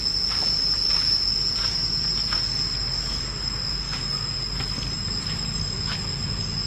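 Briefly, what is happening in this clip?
Insects droning in the forest: one steady, high-pitched whine that never changes, with faint footsteps on the dirt path at a walking pace.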